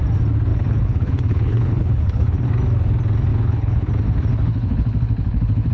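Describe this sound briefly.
ATV engines running while riding, a steady loud drone.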